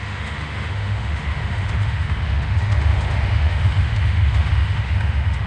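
Model railway freight train rolling along the layout track: a steady low rumble of wheels on rail that swells louder past the middle and eases near the end.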